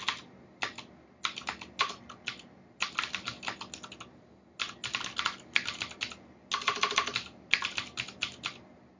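Typing on a computer keyboard: quick runs of key clicks in bursts separated by short pauses, with two single key presses near the end.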